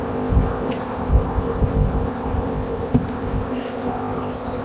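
Honeybees buzzing from an open hive full of frames, a steady hum with a few dull low bumps.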